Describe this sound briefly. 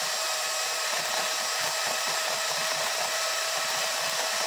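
SilverCrest electric hand mixer running at a steady whine, its beaters whipping warmed egg whites and sugar into meringue.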